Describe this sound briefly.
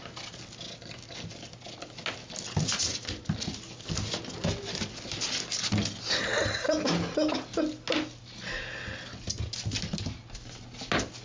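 Savannah kitten's paws pattering and scrambling on a tile floor as it pounces on a feather wand toy, with scattered sharp taps and clicks of paws, claws and the toy striking the tiles. A steady low hum runs underneath.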